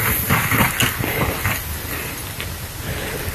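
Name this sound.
footsteps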